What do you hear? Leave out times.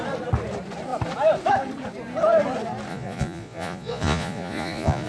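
Volleyball being struck during a rally: a few sharp hits of hand on ball.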